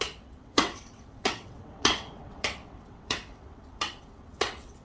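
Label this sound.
ice chipping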